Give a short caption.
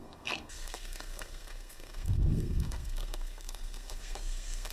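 Screws being set into the metal flange of a roof vent: small metallic clicks and scrapes.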